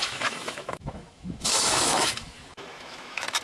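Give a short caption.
A plastic toy truck cracking and snapping under a car tyre.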